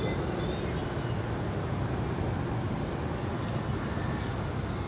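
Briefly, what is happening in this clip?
Steady rumble of street traffic, with a few light clicks of utensils on a bowl now and then.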